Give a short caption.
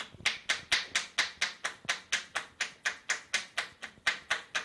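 Percussion head massage with clasped hands.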